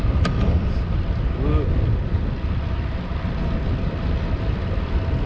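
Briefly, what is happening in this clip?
Steady rumbling wind noise on a camera microphone carried on a moving road bicycle.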